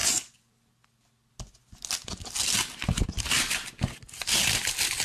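A package being torn open by hand, with ripping and crinkling of paper, cardboard and tape. A short rip comes right at the start, then a second of silence, then from about two seconds in a long run of repeated tearing and crackling.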